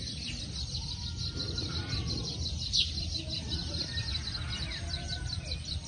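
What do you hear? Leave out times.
Birds chirping and calling outdoors, over a fast pulsing high trill, a thin steady high whine and a low rumble.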